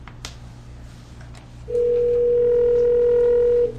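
Telephone ringback tone over a speakerphone: one steady two-second ring starting about two seconds in, as an outgoing call rings at the other end. A few faint clicks come before it.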